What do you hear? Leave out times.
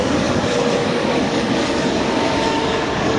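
A steady rush of spray and wind as a Boeing 777 touches down on a wet runway.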